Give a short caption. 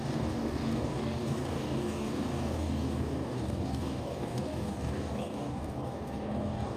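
The field of NASCAR Cup cars' V8 engines running at low, steady speed under caution, a continuous low rumble.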